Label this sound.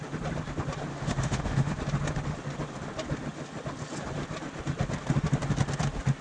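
machinery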